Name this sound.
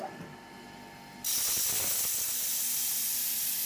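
drill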